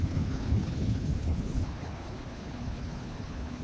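Wind buffeting the microphone outdoors, a fluctuating low rumble over the steady noise of a city square.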